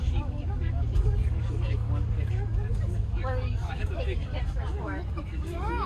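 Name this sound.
school bus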